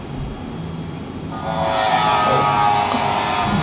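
A woman's long, steady held vocal sound of delight, starting about one and a half seconds in and not breaking into words.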